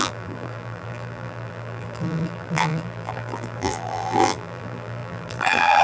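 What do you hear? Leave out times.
A man drinking from a small bowl: a few short, soft sipping and swallowing sounds.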